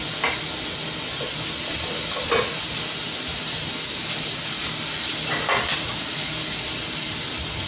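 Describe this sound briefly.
Onions, celery and carrot sizzling steadily in a stainless steel pot.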